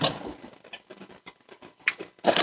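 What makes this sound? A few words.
car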